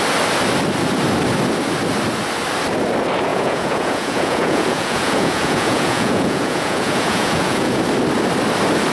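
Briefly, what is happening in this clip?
Whitewater rapids of the Niagara River rushing over rocks: a loud, steady roar of churning water with small rises and falls.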